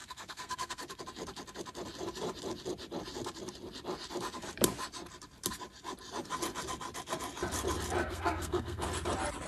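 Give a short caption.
Pens scribbling loops on paper.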